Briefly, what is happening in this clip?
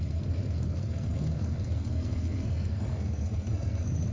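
Classic car engines running at low speed in slow street cruising traffic.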